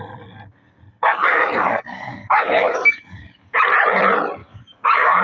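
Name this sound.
dog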